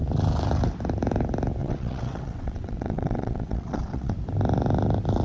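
Kitten purring, a faint steady rumble.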